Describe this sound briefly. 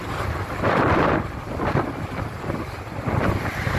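Wind buffeting the microphone in irregular gusts, over the steady noise of slow road traffic among container trucks.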